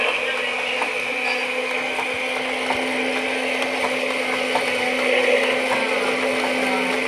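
Haynes V8 model engine running on its small electric motor: a steady whir with a constant hum, with faint ticking from the plastic pistons, rockers and valves working inside the clear engine.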